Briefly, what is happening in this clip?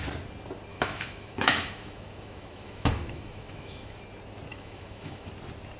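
Bread dough being worked and shaped into a ball by hand on a stainless steel counter.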